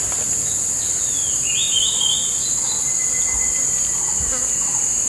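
Steady high-pitched drone of insects, with a short run of bird chirps about one and a half seconds in.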